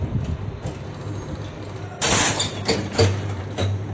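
Diesel injector nozzle spraying on a hand-lever nozzle tester. There are a few light metallic clicks first, then about two seconds in a loud hiss of fuel spray, followed by several shorter spurts as the lever is pumped. The nozzle is choked.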